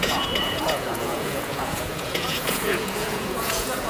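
Indistinct voices of people talking at a distance, with a few sharp clicks and knocks scattered through.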